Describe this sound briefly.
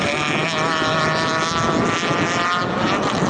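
Small hatchback rally car accelerating hard, its engine revving up and dropping back with several quick upshifts.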